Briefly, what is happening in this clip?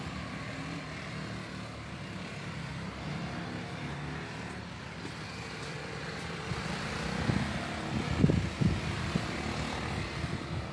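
BMW G 310 GS motorcycles, 313 cc single-cylinder engines, running laps around a track, the engine sound swelling as bikes come past. A few low thumps hit the microphone.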